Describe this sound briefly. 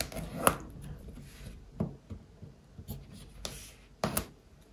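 Paper tear-strip seals being pulled off a sealed iPhone 13 mini box.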